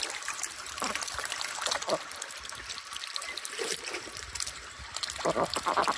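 Domestic ducks dabbling in shallow pond water at the bank, their bills sifting and splashing with a soft, irregular patter of small clicks and slurps. A few louder short sounds come near the end.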